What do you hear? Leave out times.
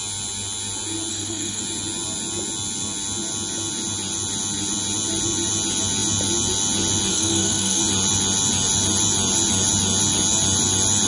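Tattoo machine with a magnum needle cartridge running with a steady hum while packing red ink into skin.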